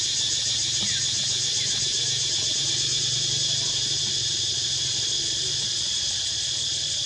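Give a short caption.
Steady high-pitched chorus of insects buzzing and trilling.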